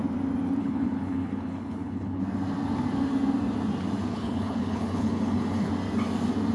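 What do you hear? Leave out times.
Hyundai 215L crawler excavator's diesel engine running steadily under digging load.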